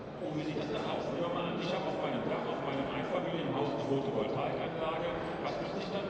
Colosseum-Theater, Essen, Deutschland - Tagungsgeräusche / meeting noises
Die große Vorhalle ist gefüllt mit Ausstellern. Ein Moderator spricht über Batterien von Elektroautos. / The large lobby is filled with exhibitors. A presenter talks about batteries for electric cars.